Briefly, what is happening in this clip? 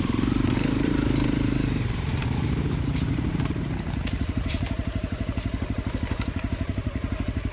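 Honda CRF250L's single-cylinder four-stroke engine running with the revs rising and falling.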